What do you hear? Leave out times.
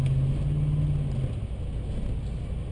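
Ford Raptor pickup's engine heard from inside the cab, a low steady drone as it drives a dirt trail.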